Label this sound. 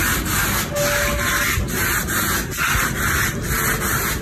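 scraping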